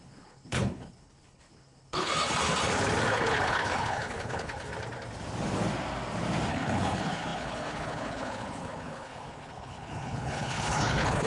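A click about half a second in, then an old Citroën's air-cooled flat-twin engine starts abruptly and runs, its revs rising and falling.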